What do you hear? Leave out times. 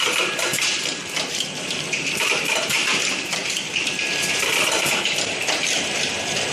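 Capsule bottle packing line running, with the capsule counter, cap elevator and capping machine working together.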